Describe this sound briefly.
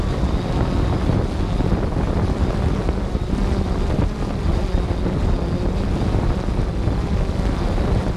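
3DR Solo quadcopter's electric motors and propellers heard from the camera on the drone itself: a steady, loud propeller drone with a high wavering whine and wind noise on the microphone as it descends.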